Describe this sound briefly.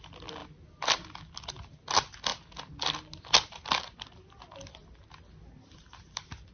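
A plastic 5x5x5 Rubik's cube being turned by hand: layers clicking and scraping as they rotate, in quick irregular runs of turns.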